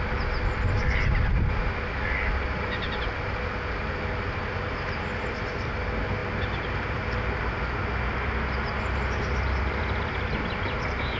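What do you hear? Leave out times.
Steady mechanical hum from the electric drive of a blue tank bridge at a sewage treatment plant.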